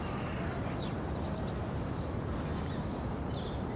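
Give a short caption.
Outdoor city ambience: a steady background of distant traffic noise with small birds chirping now and then.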